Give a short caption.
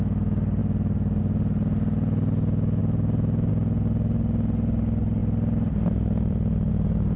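Triumph Bobber's 1200 cc parallel-twin engine running under way at road speed. Its note changes several times as the throttle is opened and closed.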